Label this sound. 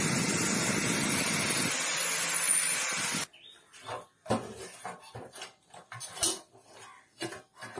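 power tool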